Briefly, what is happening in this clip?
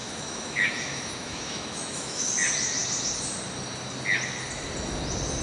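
Tropical forest ambience: a steady high insect trilling.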